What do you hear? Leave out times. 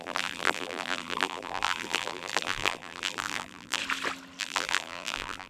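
Footsteps splashing through shallow puddles and crunching on wet gravel, a quick, irregular run of sloshes and crunches.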